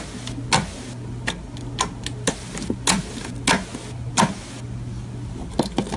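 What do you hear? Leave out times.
Clear slime being poked and pressed with the fingers, giving sharp pops and clicks.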